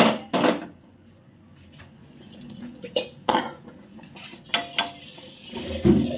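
Kitchen dishes and utensils being handled: a series of separate clinks and knocks of metal ware in a few clusters, the loudest near the end.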